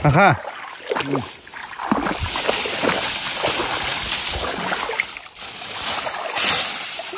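A short shout just under half a second in, then water sloshing and splashing with rustling brush as a person wades in shallow muddy water and pulls at roots and dead branches along the bank.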